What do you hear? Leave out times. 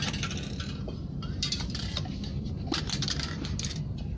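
Aerosol spray paint can hissing in short bursts, with many sharp metallic clicks and clinks as the spray cans are handled.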